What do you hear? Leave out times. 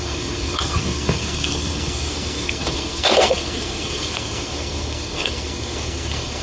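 Handling noise from a faux wood window blind and its cardboard box as the blind is lifted out and set down: a few separate knocks and faint rustles and ticks.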